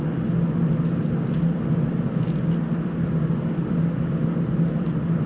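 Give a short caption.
A steady low mechanical hum, with faint scattered clicks from small drone parts and wires being handled by hand.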